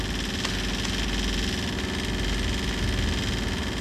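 Steady hiss over a low hum.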